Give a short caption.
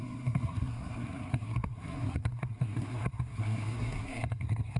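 Off-road vehicle engine running hard while driving on sand, its pitch stepping up and down with the throttle.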